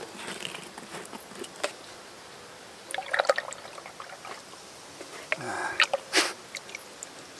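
Small clicks and knocks of a plastic bottle of linseed oil being handled and uncapped, then oil dribbling from it into a bucket of primer.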